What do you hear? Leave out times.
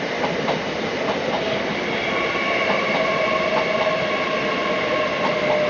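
A train running through the station.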